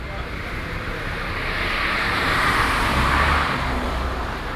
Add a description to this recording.
Bus station next to the home, Being barbecued, Traffic sound, Binaural recordings, Sony PCM D100+ Soundman OKM II